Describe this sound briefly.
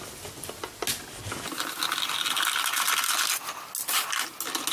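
Handling sounds of a small plastic alarm clock being taken apart with a screwdriver.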